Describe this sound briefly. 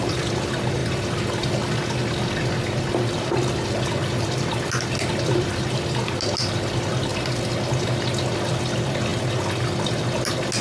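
Steady faint trickling, water-like background with a low hum. It is broken by a few sharp taps as a bowl of water and a brush are handled on a concrete surface.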